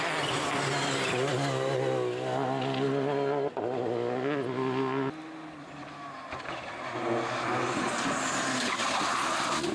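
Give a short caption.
Citroën DS3 rally car at full stage pace: the engine revs climb and drop again and again through gear changes and corners, with tyre and gravel noise. It is heard over several separate passes, with the sound cutting abruptly from one to the next.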